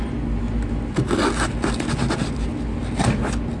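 Light handling sounds from a folding knife and a cardboard box: soft scraping and rustling with a few small clicks, and one sharper click about three seconds in, over a low steady hum.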